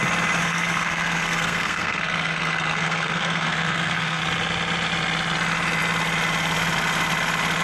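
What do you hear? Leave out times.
Lehr 5 hp propane-fuelled four-stroke outboard engine running steadily, smooth and quiet for a four-stroke.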